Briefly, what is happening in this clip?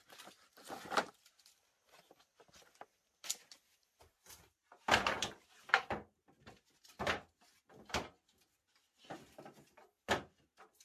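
Split bamboo slats knocking and clattering against each other and a pole bed frame as they are laid in place.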